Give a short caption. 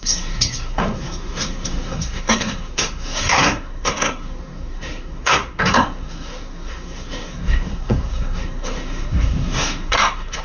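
Bicycle repair clatter: a run of irregular sharp clicks and knocks from tools and parts being handled on a bicycle in a repair stand.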